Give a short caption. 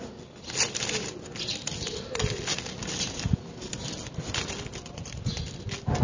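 Biscuits being crumbled by hand over a crinkling plastic wrapper, with pieces dropping onto floor tiles.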